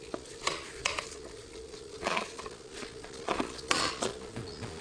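Light metallic clicks and clatter as a stamped-steel transmission filter is set and pressed into place on a 700R4 valve body, with a steady hum underneath.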